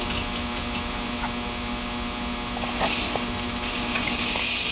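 HO-scale car-dump unloader with a model boxcar tipped on it: a steady electrical hum, then a brief hissing rattle about three seconds in and a longer one from about four seconds as the mechanism rocks the car back toward level.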